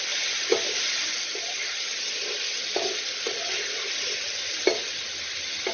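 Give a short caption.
Raw banana pieces frying in mustard oil with spice paste in a kadai, sizzling steadily, while a spatula scrapes and knocks against the pan at irregular moments as they are stirred.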